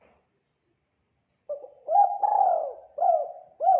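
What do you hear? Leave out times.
Spotted dove (tekukur) cooing: two phrases of four or five coos each.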